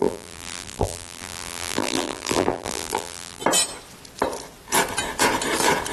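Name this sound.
knife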